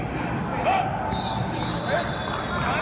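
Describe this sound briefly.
Coaches and players calling out and shouting in a large, echoing indoor hall, with a few sharp thumps of footballs being caught.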